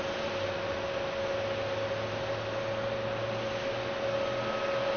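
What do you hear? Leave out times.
Airbus A350 jet engines at high power on the runway: a steady rumble with a droning tone.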